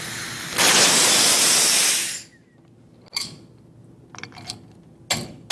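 Compressed shop air hissing loudly as the air supply is removed from a pneumatic valve actuator, cutting off suddenly after about two and a half seconds. Then a few separate sharp clicks and knocks of small parts being handled and fitted.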